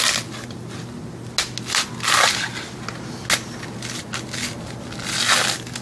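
A coconut being husked on an upright stake: the fibrous husk cracks and tears in several crunching bursts, with two sharp knocks in between.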